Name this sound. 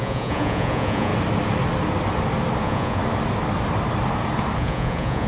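insect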